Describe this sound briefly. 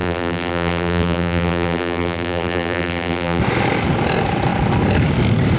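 Off-road motorcycle and three-wheeler ATV engines running hard during an enduro race, revving up and down as they pass.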